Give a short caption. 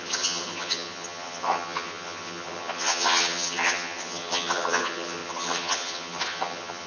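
Mouth sounds of eating spicy chicken feet in sauce: wet smacking, sucking and chewing with irregular sharp clicks.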